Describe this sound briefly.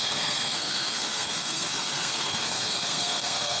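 Large vertical band saw running steadily as it rips a weathered reclaimed beam lengthwise: a constant high-pitched hiss of the blade cutting through the old wood, with no let-up.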